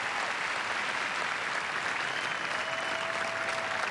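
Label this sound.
audience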